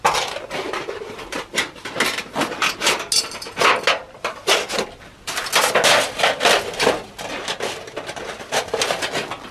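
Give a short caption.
Thin titanium stove chimney pipe and stove parts being handled, light sheet metal rattling and clinking in bursts of rapid clicks with short pauses between them.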